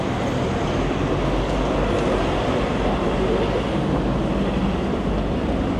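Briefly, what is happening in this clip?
City street traffic: cars and vans running past steadily.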